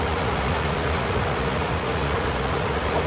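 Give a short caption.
Train running at speed, heard from inside the driver's cab: steady running noise with a constant hum.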